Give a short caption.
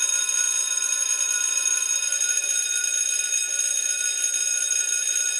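An alarm bell ringing steadily.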